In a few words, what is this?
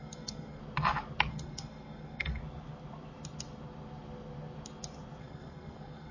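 mouse and keyboard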